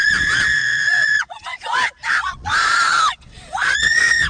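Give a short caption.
Two girls screaming over and over on a Slingshot reverse-bungee thrill ride.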